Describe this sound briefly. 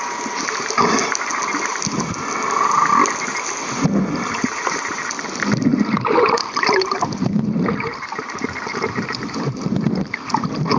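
Underwater water noise, bubbling and gurgling around the camera, with low calls of humpback whales coming through at times.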